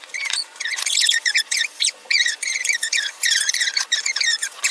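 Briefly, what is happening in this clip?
A squeaky chair squeaking over and over in short chirps as the seated person shifts and leans while working. Light clicks of metal washers are set down on fabric as pattern weights.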